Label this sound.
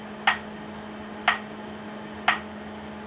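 pedestrian signal ticker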